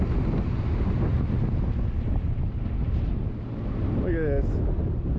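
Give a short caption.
Steady wind buffeting the microphone, a dense low rumble that holds throughout.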